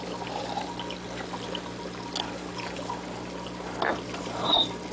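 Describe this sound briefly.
Aquarium filter running: water trickling and splashing steadily over a low, steady hum.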